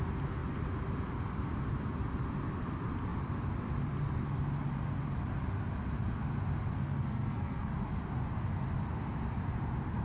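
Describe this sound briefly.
Steady outdoor background rumble.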